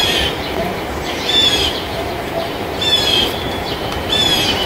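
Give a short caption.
A songbird singing faintly.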